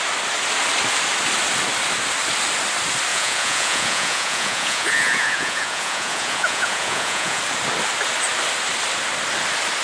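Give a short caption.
Sea surf breaking and washing up a concrete slipway, with wind buffeting the microphone.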